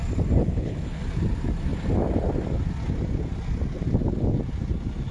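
MAN TGX 33.500 truck's straight-six diesel engine idling, with wind buffeting the microphone in uneven gusts.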